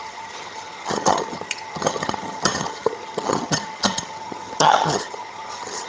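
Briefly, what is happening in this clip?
Crisp fried chips rattling and crackling against a glass jar as a hand rummages through them, in irregular sharp crunches.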